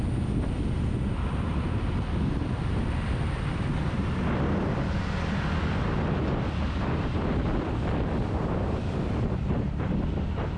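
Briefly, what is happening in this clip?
Wind noise buffeting an action camera's microphone while riding a TVS Ntorq 125 scooter, with the scooter's engine and road noise underneath, steady throughout.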